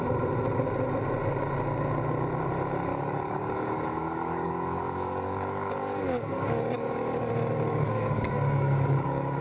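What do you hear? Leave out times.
Ducati L-twin motorcycle engine heard from on board while riding, its pitch rising and falling with the throttle.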